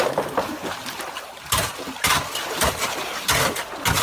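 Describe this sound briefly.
Metal hoe chopping into wet gravel and muddy water: a run of sharp strikes with splashing and stones scraping and clinking.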